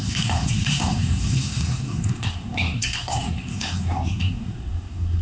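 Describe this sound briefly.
Plastic bottle cap clicking and clattering as an Alexandrine parakeet bites and pushes it around.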